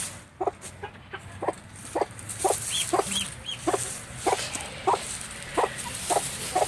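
Hen clucking steadily, about two short low clucks a second: the calling cluck a mother hen keeps up to her brood. A few faint high peeps come in near the middle.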